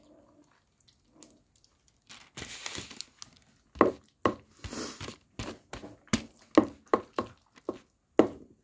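Eating sounds close to the microphone: a fork scraping and knocking in a plastic microwave ready-meal tray, crinkling of plastic film, and chewing. The sounds get busier from about four seconds in, with a string of short sharp clicks and knocks.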